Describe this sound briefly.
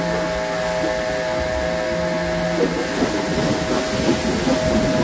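Pressure washer running: a steady motor-and-pump tone under the hiss of the water jet.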